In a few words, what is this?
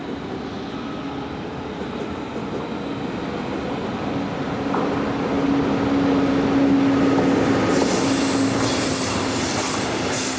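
train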